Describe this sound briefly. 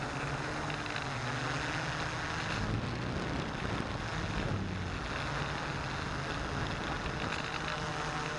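Hexacopter's six electric motors and propellers, heard close up through the camera mounted on the craft: a steady, loud buzzing drone.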